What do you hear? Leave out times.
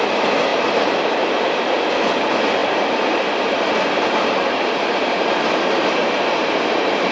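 Freight train of covered and open wagons rolling past.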